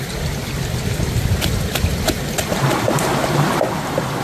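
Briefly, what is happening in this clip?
A stream runs steadily over rocks.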